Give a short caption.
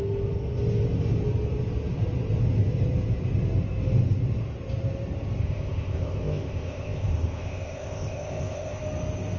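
Keio 8000 series electric train heard from inside the car: a Hitachi GTO-VVVF inverter and traction-motor whine climbing slowly in pitch as the train gains speed, over a steady rumble of wheels on rail.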